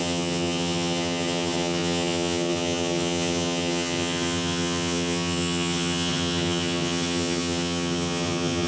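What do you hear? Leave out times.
Cabin drone of the Antonov An-38-100's twin turboprops, Honeywell TPE331 engines with their propellers, running steadily in the climb.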